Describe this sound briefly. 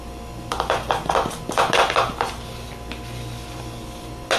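A metal spoon clinking against a bowl and the foil tartlet cases as the last of a condensed-milk filling is scraped out and dropped in.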